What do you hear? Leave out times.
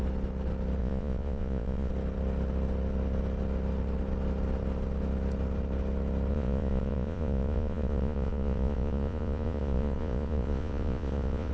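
Motorcycle engine running steadily at cruising speed, a constant drone with no revving or gear changes.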